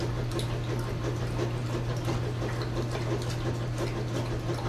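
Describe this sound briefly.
A machine running with a steady low hum, unchanging throughout, with faint scattered clicks over it.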